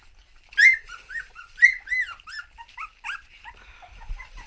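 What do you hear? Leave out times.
Young puppies whining and squeaking at a feeding dish.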